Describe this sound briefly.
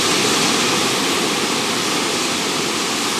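Small waves breaking and washing up on a sandy beach: a steady rush of surf that swells slightly a couple of times.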